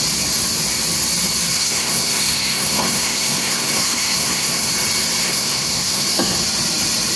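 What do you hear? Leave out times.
Sawmill band saw running steadily and ripping timber beams: a loud, continuous high hiss over a steady low motor hum.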